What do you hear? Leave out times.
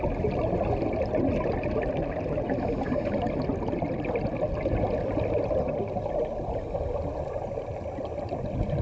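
Muffled underwater bubbling and rushing of scuba divers' exhaled regulator bubbles, heard through a waterproof camera housing.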